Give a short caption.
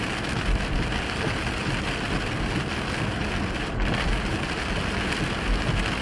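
Heavy rain pattering on a moving car's windshield and roof, heard from inside the cabin, with tyres hissing on the wet road.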